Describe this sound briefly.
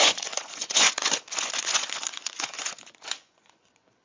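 A 2014-15 O-Pee-Chee Platinum hockey card pack being torn open by hand.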